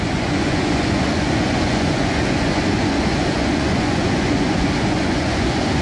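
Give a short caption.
Steady, loud roar of a muddy flash-flood torrent rushing down a mountain stream bed.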